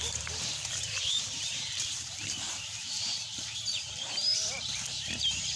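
Pigs grunting as they root and feed in grass, with many short, high bird chirps over them.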